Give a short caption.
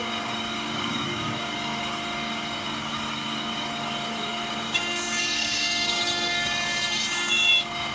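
CNC router spindle running with a steady whine while a small end mill cuts into a brass plate under a coolant spray.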